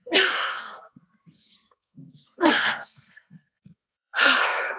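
A woman breathing out hard three times, about two seconds apart, with the effort of exercise repetitions.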